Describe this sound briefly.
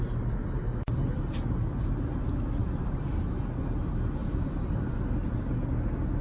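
Steady cabin noise of an Airbus A380 at cruise: an even rush of airflow and engine drone, heaviest in the low range.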